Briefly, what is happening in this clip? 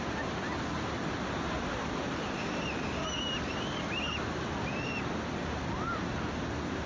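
Steady wash of swimming-pool water lapping and splashing close to the microphone as a child paddles in the pool.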